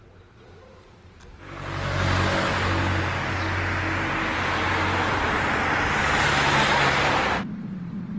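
Road traffic: a car driving past close by, with tyre noise and a steady engine hum. It starts suddenly about a second in and cuts off abruptly near the end, leaving a fainter low hum.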